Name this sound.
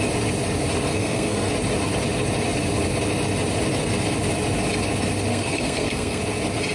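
drill press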